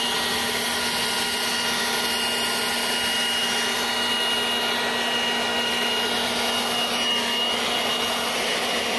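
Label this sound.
leaf blower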